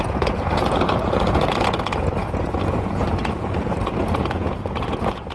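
Wheeled 28-litre cooler rolling on its urethane wheels over grooved concrete: a steady, rattling rumble that fades near the end.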